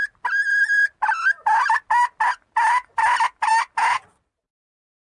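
Red junglefowl hen calling, the call used as a lure to draw in males: a long drawn-out note rising in pitch, a second shorter held note, then about eight short harsh clucks in quick succession before it stops.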